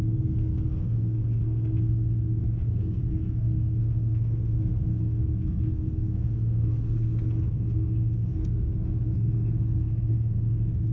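Steady low drone inside the cabin of an Airbus A330-200, its Rolls-Royce Trent 700 engines at idle thrust as the aircraft taxis onto the runway, with a steady hum tone above the rumble.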